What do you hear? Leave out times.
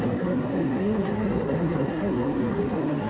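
Hi-MO 295 diesel railcar running along the track: a steady engine drone with wheels clicking over the rails.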